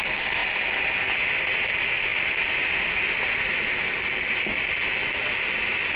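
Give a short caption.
Pancake batter frying in a hot non-stick pan, just flipped.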